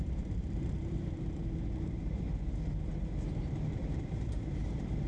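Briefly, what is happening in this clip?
Cabin noise of a Boeing 737-800 landing, heard beside the wing: its CFM56-7B engines run with steady high tones over a loud rush of noise.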